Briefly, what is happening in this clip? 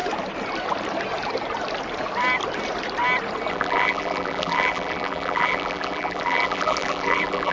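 Stream water running steadily.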